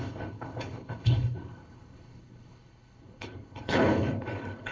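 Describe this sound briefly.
Clicks, scrapes and rattles of a metal transport bolt and its plastic spacer being slid along and pulled out of the opening in a washer's sheet-metal rear panel.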